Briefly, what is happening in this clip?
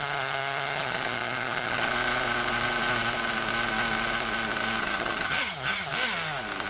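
Hyper 28 nitro RC car engine, a small two-stroke glow engine with a three-needle carburettor, running while being tuned; its cylinder head is held by only two of its bolts.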